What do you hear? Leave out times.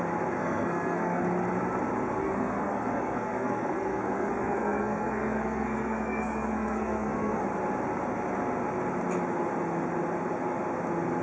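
Cabin sound of an Orion VII hybrid-electric city bus under way: a steady drivetrain hum.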